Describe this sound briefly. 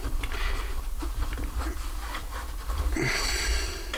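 Small, irregular clicks and scrapes of a screwdriver and a tiny screw working into a plastic scale-model trim strip.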